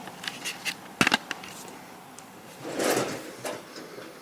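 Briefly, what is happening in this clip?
Pneumatic rivet gun pulling a blind rivet in thin aluminium skin.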